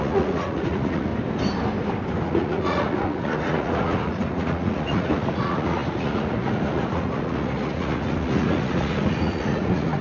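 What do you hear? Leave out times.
Covered hopper cars of a freight train rolling past at close range: a steady rumble of steel wheels on rail, with clicks as the wheels cross rail joints.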